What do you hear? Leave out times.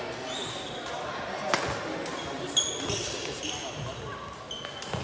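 Badminton rally in a gym: sharp racket strikes on the shuttlecock.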